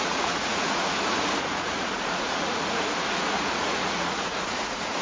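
Steady rushing noise of wind and water heard from the deck of a moving ferry, over a steady low hum.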